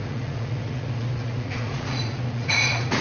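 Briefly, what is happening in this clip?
A few sharp plastic clicks and clacks from a LEGO model's spring-loaded missile shooters being worked and fired.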